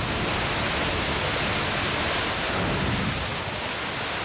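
Floodwater rushing in a fast, churning torrent: a loud, steady wash of noise.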